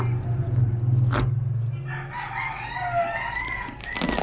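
A rooster crowing about two seconds in, one long call with a wavering pitch, while a utility knife slices and rustles bubble wrap. A steady low hum stops about two seconds in.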